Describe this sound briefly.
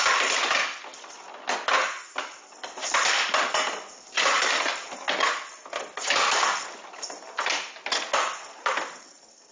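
Showdown rally: the plastic ball, with metal beads inside that rattle, is struck back and forth by wooden bats and bangs off the table's wooden side rails.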